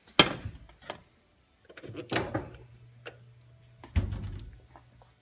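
A handful of knocks and clunks, as of things being handled and set down on a kitchen counter, the deepest one about three and a half seconds in, with a low hum for a couple of seconds; near the end a steady hiss begins.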